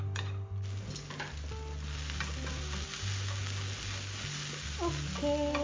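Diced onions sizzling as they sauté in a frying pan, stirred with wooden cooking chopsticks that give a few light clicks against the pan. The sizzle sets in about half a second in and then holds steady.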